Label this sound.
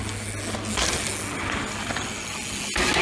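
static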